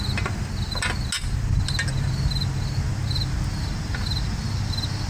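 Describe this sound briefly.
Steady, evenly spaced high chirps from an insect.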